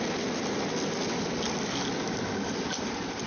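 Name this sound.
snowmobile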